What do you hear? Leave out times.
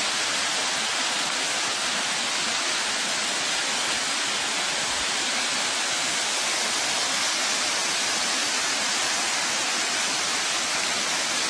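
Steady rush of falling and running water from a small waterfall on a river bluff.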